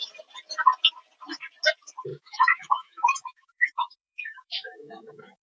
Vocaroo 21 Dec 2022 19 46 31 CST 1iohMmVrw0mW
Just me peeing.